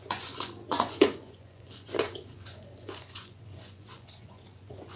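A person chewing crunchy snack food close to the microphone, with a few sharp crunches in the first second and a half and softer chewing after.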